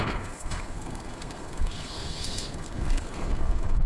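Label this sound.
footsteps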